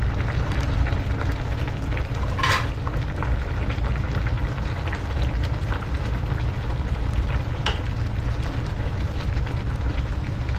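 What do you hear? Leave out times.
Grouper-head and petchay soup boiling hard in a steel pot: steady bubbling and spitting over a low rumble.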